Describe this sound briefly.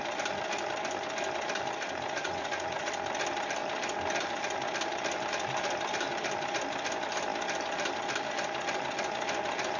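Hightex industrial zig-zag sewing machine starting up and running steadily, its needle stitching a rope onto netting in a fast, even clatter.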